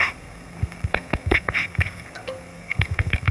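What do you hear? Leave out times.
Fingertip taps on a phone touchscreen.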